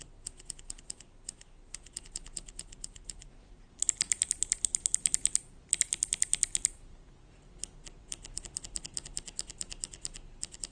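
Rapid clicking of two low-profile clicky key switches pressed in a switch tester. The Keychron K1's blue low-profile switch gives a quiet, dull click from its small metal click piece. A Kailh Choc White, with its click bar, gives louder, sharper clicks in two runs about four seconds in.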